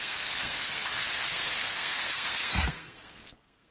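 Steady hiss of water spray from the nozzles of an industrial spray cooling pond. It cuts off abruptly about three seconds in, just after a soft low thump.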